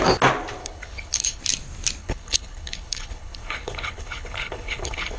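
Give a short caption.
Metal hand tools being handled and set down on a wooden table.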